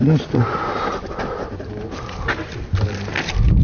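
Voices talking quietly, with a couple of sharp clicks midway and a low rumble on the microphone in the last half second.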